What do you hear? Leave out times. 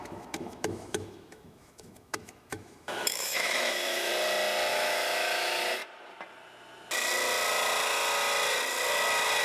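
Changing the sanding disc on a King Canada disc sander: the peel-off sheet rustling and a run of clicks as the new adhesive disc is handled and pressed onto the plate.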